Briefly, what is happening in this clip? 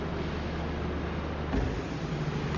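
A steady low hum over constant background noise, with two short knocks.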